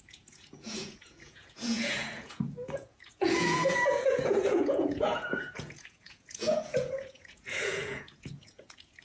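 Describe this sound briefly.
Water from a bathroom sink faucet splashing and trickling in irregular short spurts as a cat laps at the stream.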